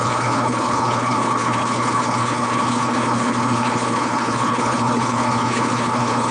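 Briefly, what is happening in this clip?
Metal lathe running under power while threading a screw, a steady hum with a whine of several steady tones from its motor and gears.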